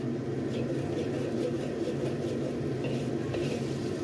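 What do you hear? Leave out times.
A metal spatula stirring and scraping through a garlic and soybean-paste sauce in a wok, over a steady sizzle as the sauce simmers down to thicken.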